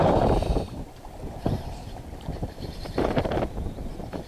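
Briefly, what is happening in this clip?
Wind buffeting the microphone.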